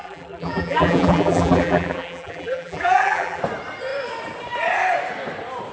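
Shouted, unintelligible voices echoing in a large hall, in three loud outbursts about two seconds apart, over thuds from the wrestling ring.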